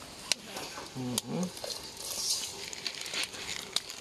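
A metal spoon tapping and scraping against a steel camp pot as chunks of chaga are tipped into the water over the campfire, with two sharp clinks in the first second and a half and a soft hiss in the middle.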